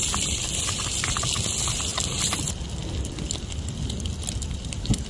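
A spoon stirring food in a foil MRE pouch, the pouch crinkling, then a campfire crackling with scattered small pops.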